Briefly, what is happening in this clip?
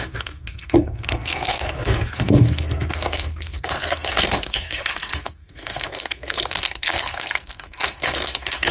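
Foil wrapper of a Select Footy Stars Prestige card pack crinkling and being torn open by hand, a dense, irregular crackle.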